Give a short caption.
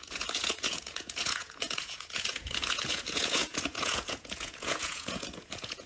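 Foil wrapper of a Panini Mosaic No Huddle football card pack crinkling and tearing as it is pulled open by hand, a dense crackle that lasts almost the whole time.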